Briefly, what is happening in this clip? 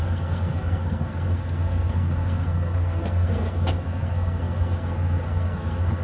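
Steady low drone of a fishing boat's engine running.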